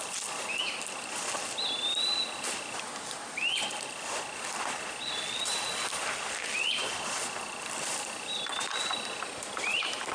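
Footsteps crunching on sand and twigs along a creek bed, loudest near the end. Behind them a bird repeats a short two-part call about every second and a half, a quick rising note then a higher slurred one, and a steady high thin tone sounds for a few seconds at a time.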